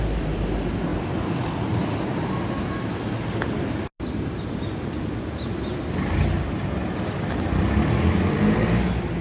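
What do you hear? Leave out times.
City street traffic: cars running past.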